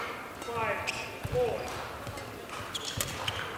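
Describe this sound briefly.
A faint badminton rally: rackets hitting the shuttlecock in short sharp clicks and shoes squeaking on the court floor.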